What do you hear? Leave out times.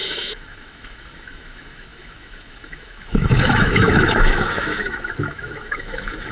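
Scuba diver breathing through a regulator underwater.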